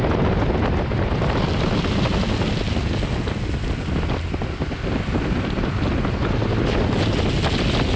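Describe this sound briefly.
BMW car driven on a wet track.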